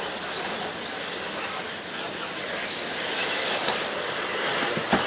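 Several 1/10-scale electric 4WD off-road RC buggies racing: a steady high whine of motors and tyres on dirt, with one sharp knock about four and a half seconds in.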